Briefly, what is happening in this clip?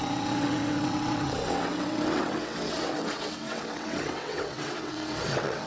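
Radio-controlled aerobatic helicopter, its rotor and motor first spinning with a steady even whine.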